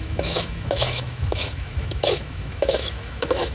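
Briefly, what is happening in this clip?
Metal ladle scraping and clinking against a steel wok in irregular strokes while stir-frying in hot oil, with the oil sizzling.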